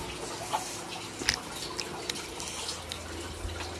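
A steady low hum with a few faint, short clicks and ticks scattered through it, in keeping with a handheld phone being moved in a quiet room.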